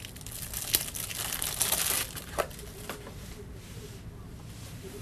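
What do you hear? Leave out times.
Packaging wrapper crinkling and tearing as trading-card packs and supplies are handled and opened.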